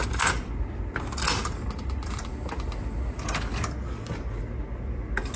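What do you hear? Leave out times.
Sharp plastic clicks from an Akai GX-9 cassette deck: the cassette door being shut on a loaded tape and front-panel transport buttons being pressed. There are about six separate clicks.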